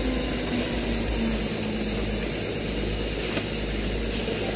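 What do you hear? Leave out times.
Construction machinery engines running steadily during a concrete pour, a steady hum over a low pulsing throb.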